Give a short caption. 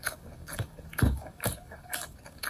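Close-miked mouth sounds of chewing chicken and rice, eaten by hand: steady wet chewing clicks, with a handful of sharper bites.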